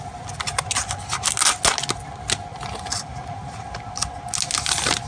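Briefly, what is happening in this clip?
Photocards and cardboard packaging handled by hand: scattered rustles, slides and small clicks.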